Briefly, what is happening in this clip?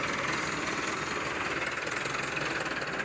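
Diesel tractor engine running steadily and loudly close up.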